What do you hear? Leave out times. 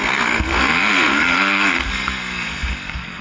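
Motocross dirt bike engine heard from on board, revving hard and falling back over and over as the bike accelerates, changes gear and backs off around a dirt track.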